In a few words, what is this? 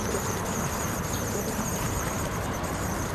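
insects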